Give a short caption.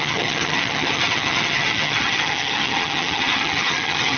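Band sawmill running steadily as acacia wood is fed past its blade and sawn into boards; its drive engine keeps an even, unbroken note with no change in speed.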